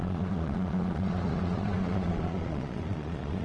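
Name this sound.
garbage truck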